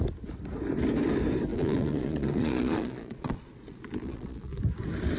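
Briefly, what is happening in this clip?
Snow scraping and hissing under sliding edges as a rider carves down a snowboard halfpipe, with wind rushing on the microphone.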